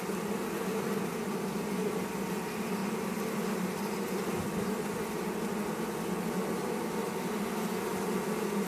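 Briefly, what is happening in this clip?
Honeybee colony humming inside the hive: a steady, dense buzz of many bees at once.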